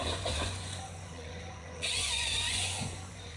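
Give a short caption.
Timberjack harvester's diesel engine running steadily while the harvester head's chain saw cuts through logs in several short bursts, with knocks and clunks from the head handling the logs in between.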